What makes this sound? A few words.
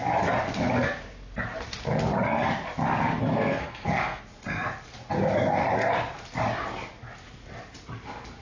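dog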